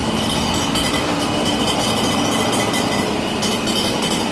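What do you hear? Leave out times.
A steady mechanical hum with a faint high whine, even throughout.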